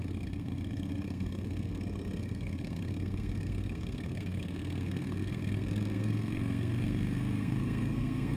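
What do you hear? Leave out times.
Cruiser motorcycle engines running at riding speed, heard from the rider's own bike, with a steady low engine note over road and wind hiss.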